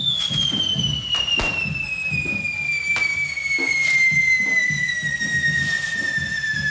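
Correfoc fireworks: a whistling spark-spraying firework (carretilla) shrieks in one long whistle that slides slowly down in pitch as it burns. Several sharp firecracker bangs go off over it, with a steady low beat beneath.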